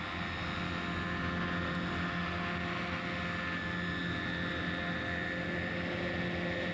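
Electric-powered large-scale model Bell 429 helicopter hovering just above the ground: its rotor whir and motor make a steady sound with a constant high whine.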